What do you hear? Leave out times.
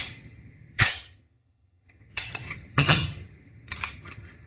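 Sharp metallic clacks and clicks of a Springfield XD(M) Compact pistol being worked by hand: the slide is racked and the magazine with its Mec-Gar +2 base pad is handled.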